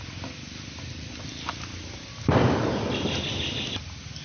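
A ladleful of thick orange kesari dropped onto a banana leaf, landing with a single sharp thump about halfway through, over faint low background noise.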